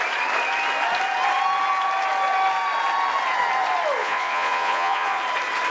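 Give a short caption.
Theatre audience applauding steadily and at length, with whoops and shouts from the crowd rising over the clapping throughout.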